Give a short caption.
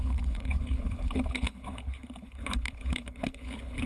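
Mountain bike riding over a dirt forest trail, heard through an action camera mounted on the rider or bike: a steady low rumble of wind and vibration with frequent rattling clicks from bumps.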